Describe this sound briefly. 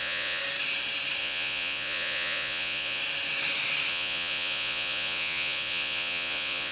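Heat gun running, blowing hot air to shrink heat-shrink tubing over an extension cord splice.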